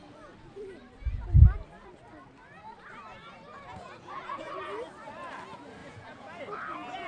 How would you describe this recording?
Zoom H4n, 90° - recorded late afternoon by Stechlinsee as people played in the lake